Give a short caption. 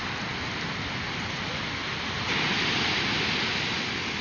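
Ocean surf breaking and washing up on a sandy beach as a steady rushing noise, with wind on the microphone.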